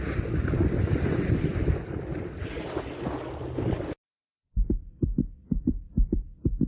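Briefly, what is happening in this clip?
Wind on the microphone and the rush of sea water from a boat under way.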